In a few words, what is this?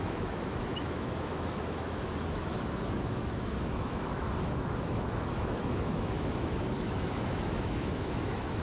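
ocean surf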